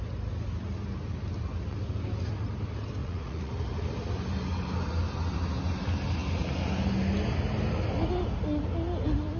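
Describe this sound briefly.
City street traffic: a steady low engine rumble.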